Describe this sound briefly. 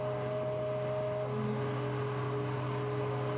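1997 GMC C7500 digger truck's engine running steadily at a raised speed to drive the auger's hydraulics, with a steady whine on top of the engine hum.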